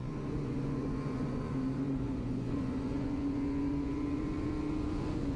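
TVS Apache RR 310 single-cylinder engine held at high revs at highway speed, with heavy wind rush. The engine note sags slowly and lifts slightly near the end.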